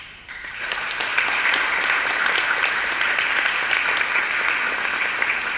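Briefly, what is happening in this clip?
Audience applauding.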